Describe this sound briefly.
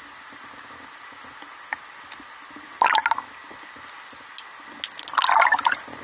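Underwater audio from a camera submerged in a river.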